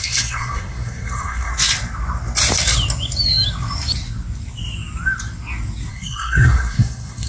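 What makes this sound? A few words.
bird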